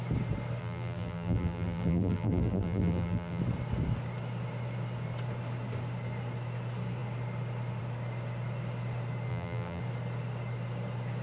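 A steady low hum, with a few soft, irregular sounds in the first four seconds.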